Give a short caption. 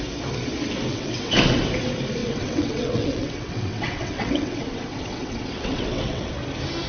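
Cooking oil poured from a bottle into a pan of sliced onions.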